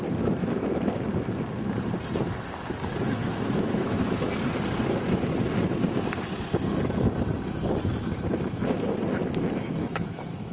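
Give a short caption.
SUV engines running and tyres rolling on a dirt road, a steady rumble with wind buffeting the microphone.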